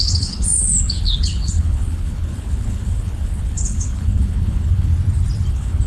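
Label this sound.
bird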